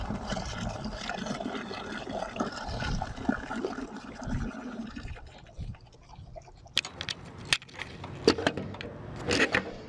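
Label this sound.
liquid pouring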